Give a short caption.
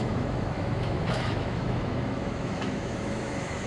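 Barn ventilation fans running with a steady hum, starting suddenly a moment in.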